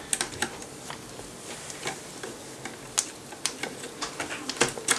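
Irregular light clicks and taps from DDR3 memory modules being handled and pressed into a motherboard's memory slots, plastic on plastic. The sharpest clicks come right at the start, about three seconds in and near the end.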